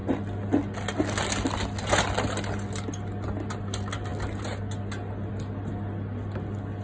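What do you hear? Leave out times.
Aluminium foil crinkling and crisp roast pork skin crackling as meat is pulled by hand from a roasted pork leg.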